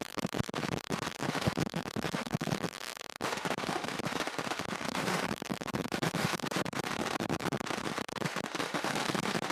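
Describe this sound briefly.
Firecrackers going off at ground level in a rapid, continuous barrage of loud cracks and bangs.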